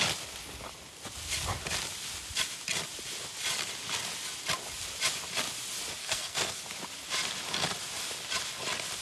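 Hand sickles slicing through bunches of dry stalks: repeated quick swishing, crackling cuts, irregular at about one or two a second, with the rustle of the gathered stalks.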